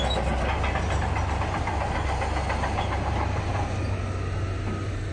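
Shantui crawler bulldozer's diesel engine running steadily as it pushes sand: a constant low drone with a rattle over it.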